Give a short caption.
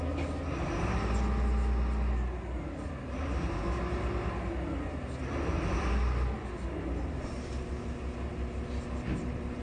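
Car ferry's engines droning, heard from inside a car on the vehicle deck.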